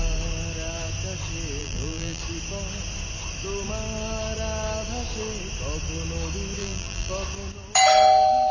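A single loud doorbell-like chime strike about seven and a half seconds in, ringing out and fading over about a second and a half. It sounds over a steady high chirring like crickets and faint low wavering tones.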